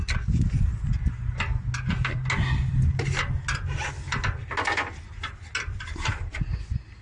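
Irregular metallic clicks, clinks and knocks of an Allen wrench and bolts being worked loose on a truck's fan clutch pulley, with a low steady hum from about half a second in to about four and a half seconds in.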